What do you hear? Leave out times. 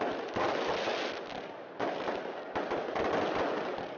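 Fireworks barrage.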